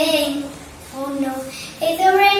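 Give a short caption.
A young girl singing solo without accompaniment, in phrases of long held notes with short pauses between them.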